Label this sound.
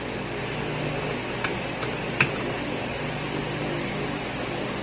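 airsoft pistol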